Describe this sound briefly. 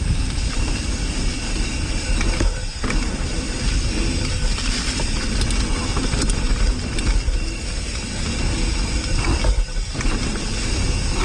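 Wind rushing over an action camera's microphone and tyres rolling over a dirt trail as a hardtail mountain bike is ridden fast, a steady heavy rumble with a few brief lulls.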